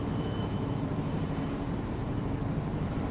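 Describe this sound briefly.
Iarnród Éireann 22000-class diesel railcar idling at the platform.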